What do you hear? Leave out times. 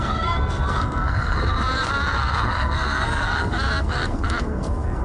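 Birds calling.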